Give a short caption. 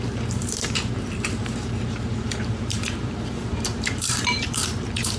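Close-up chewing and eating noises.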